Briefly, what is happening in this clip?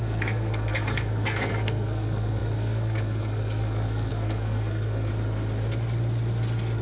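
Hitachi ZAXIS 75UR hydraulic excavator heard from inside its operator's cab: the diesel engine runs with a steady low drone while higher tones shift in pitch as the machine works.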